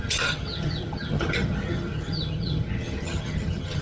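A sharp tap about a third of a second in and a fainter one about a second later, with a few short, high, falling bird chirps in the background over a steady low hum.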